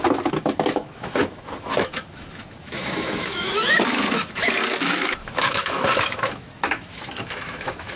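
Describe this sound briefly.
Irregular knocks and plastic clatter as the front under tray of a BMW E46 M3 is handled and fitted.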